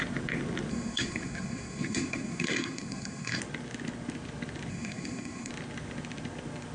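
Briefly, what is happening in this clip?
Small geared stepper motor stepping under the Adafruit Motor Shield's test sketch, a faint steady hum, while a lid is fitted onto its shaft with a series of light clicks and taps.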